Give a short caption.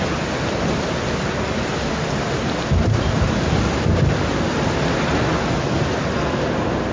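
Thunderstorm.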